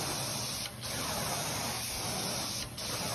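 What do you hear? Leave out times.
Carpet-cleaning extraction wand running.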